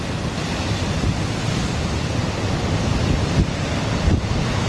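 Heavy storm surf breaking and churning over rock ledges, a dense deep rumble of rough sea, with strong wind buffeting the microphone.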